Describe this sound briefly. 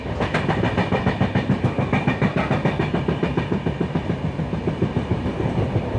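Passenger express train running, heard on board.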